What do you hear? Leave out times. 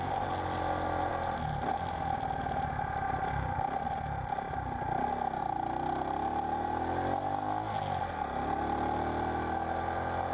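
Honda SL90's small single-cylinder four-stroke engine running while the motorcycle is ridden along, its pitch rising and falling several times with the revs.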